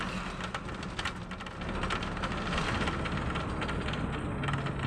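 Running engine and road noise of a vehicle moving along a street: a steady low engine hum under a dense rushing noise, with frequent short clicks throughout.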